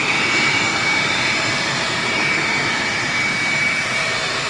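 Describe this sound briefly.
Vacuum motor running steadily with a high, even whine and a rush of air as it sucks leaves out of an old air-conditioning condenser.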